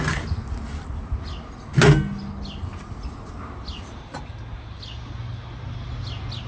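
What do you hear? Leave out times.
Small birds chirping over outdoor background noise.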